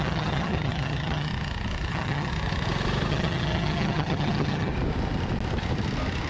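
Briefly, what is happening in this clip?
Rental go-kart's small petrol engine driven hard. Its pitch climbs as it speeds up and drops back as it slows, several times over, with a steady loud low rumble underneath.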